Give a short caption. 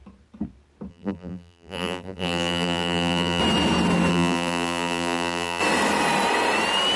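Cordless drill boring pocket holes into a board through a Kreg pocket-hole jig.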